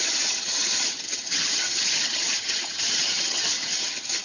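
Several layers of aluminium foil being folded over by hand into a parcel around a whole fish, crinkling irregularly throughout.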